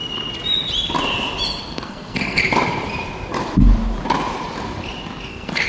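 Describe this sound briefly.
Tennis ball being struck by rackets and bouncing on a hard court during a doubles rally.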